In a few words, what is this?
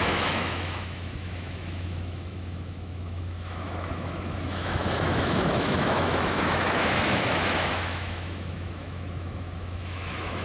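ocean waves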